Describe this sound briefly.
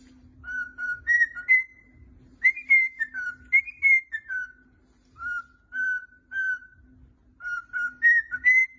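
Cockatiel whistling a tune: clear whistled phrases of a few notes each, some gliding upward, repeated again and again with short pauses between them.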